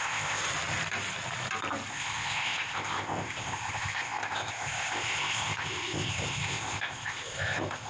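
Meat pieces frying and sizzling in a metal pot on a gas stove while a steel ladle stirs them, its edge knocking and scraping against the pot again and again.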